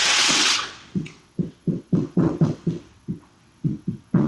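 Marker writing on a whiteboard: a rapid run of short, separate scratching strokes as a word is written, after a brief rushing noise at the start.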